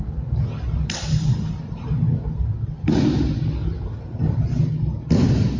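Sharp slaps and thuds of an aikido partner being thrown and hitting the mat in breakfalls: three loud impacts about two seconds apart, echoing in the hall, over a steady low hum.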